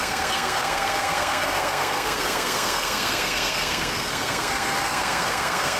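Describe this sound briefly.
Diesel engines of military trucks and high mobility vehicles running as they drive past one after another on a wet road, with tyre noise swelling as each passes.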